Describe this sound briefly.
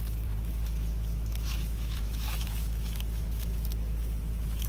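Light crinkling and crackling of a thin plastic bottle and dry leaves as a baby monkey grips and turns the bottle.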